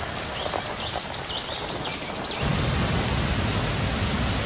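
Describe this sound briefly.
Steady hiss of heavy rain with a low rumble of thunder that swells and fades.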